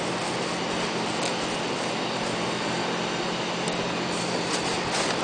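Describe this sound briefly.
Steady workshop background hum and hiss, with faint rustling and clicks of packaging as a new pump mechanical seal is unwrapped from its plastic wrap and box.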